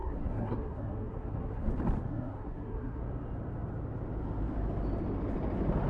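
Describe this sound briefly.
Motorcycle engine pulling away and accelerating.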